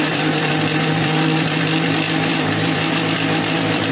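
Electric mixer grinder running steadily at full speed, its motor whining with a constant hum as the blades churn coriander leaves and green chillies in water into a paste.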